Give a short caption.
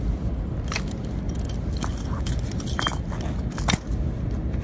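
Small sharp metal clicks and scrapes of a lock pick and tension wrench working the pins of a clear practice padlock.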